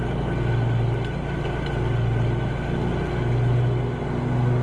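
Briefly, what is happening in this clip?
Scag Cheetah 52 zero-turn mower's engine running steadily under load while mowing.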